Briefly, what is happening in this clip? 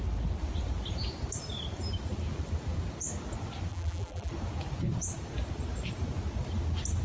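Small songbirds chirping faintly.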